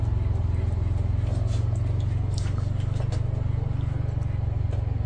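A steady low hum throughout, with faint scattered clicks and mouth sounds of someone chewing a large bite of food.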